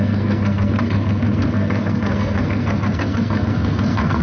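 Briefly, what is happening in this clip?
Motor-driven meat grinder running steadily while grinding chalk: a low motor hum under a fast, dense rattle of chalk being crushed by the auger and forced through the cutting plate.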